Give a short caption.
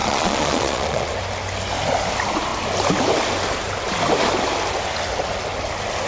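Small waves lapping along the shore of a calm sea, the water sound swelling and ebbing irregularly, with a low steady hum beneath.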